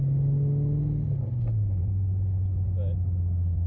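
Car engine droning inside the cabin while driving; about one and a half seconds in its pitch drops as the revs fall, then it runs on steady.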